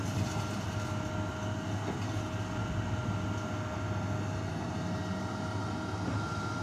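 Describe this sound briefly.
BEML hydraulic mining excavator running close by.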